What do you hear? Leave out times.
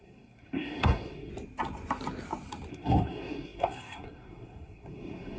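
A person eating: scattered mouth and chewing sounds with a few sharp clicks.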